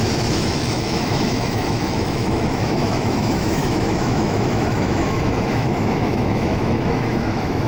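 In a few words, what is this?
train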